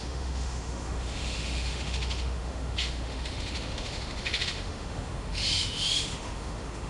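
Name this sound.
bird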